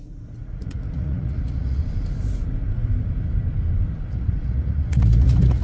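A car driving: a steady low rumble of engine and road noise that builds over the first second and gets louder about five seconds in.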